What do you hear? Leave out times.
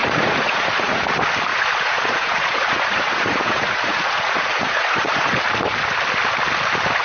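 Steady trickling of running water, full of small crackles and drips, starting and stopping abruptly.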